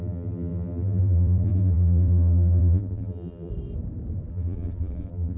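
Car engine and road noise heard inside the moving car's cabin: a loud, steady low hum that cuts off suddenly about two and a half seconds in, followed by a short, higher tone lasting under a second and a few light clicks.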